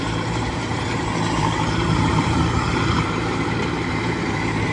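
Kubota DC-105X combine harvester running steadily while cutting rice: a constant engine hum under an even mechanical whir.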